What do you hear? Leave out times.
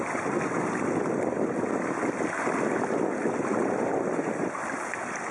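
Wind buffeting the microphone of a compact camera mounted on a moving bicycle, a harsh, constant rushing noise, mixed with the wash of the tyres rolling through shallow floodwater.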